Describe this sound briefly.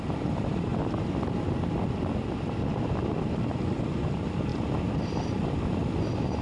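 Steady rush of wind over the microphone, with tyre noise, from a road bicycle descending at about 35 mph.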